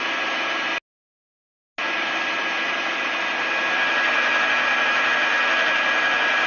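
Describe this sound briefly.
Universal milling machine face-milling a metal block.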